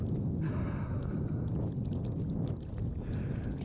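Wind buffeting the microphone: a steady low rumble, with a brief hiss rising over it about half a second in and again near the end.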